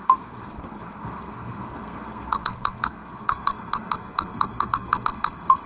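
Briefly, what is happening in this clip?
Smartphone touch-keyboard tap sounds: a couple of separate short clicks.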